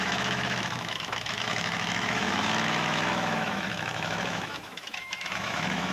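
Monster truck's engine revving in surges as it climbs onto and rolls over a junk car, easing off about four and a half seconds in, then revving up again.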